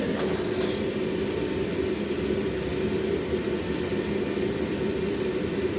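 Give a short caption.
Commercial gas wok range running with the kitchen extraction: a steady rushing noise, with food sizzling in a wok and a few sharp clinks of metal utensils against the pans.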